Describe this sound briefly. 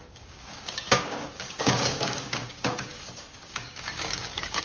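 Lump charcoal poured from a sack into a wire-mesh basket, clattering and clinking: a few sharp knocks first.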